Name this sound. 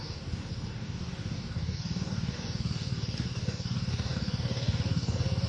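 motorcycle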